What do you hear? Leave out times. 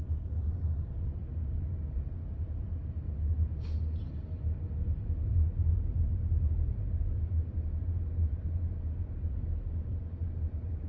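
Car driving along a road, heard from inside the cabin: a steady low rumble of engine and road noise, with a few faint clicks and knocks.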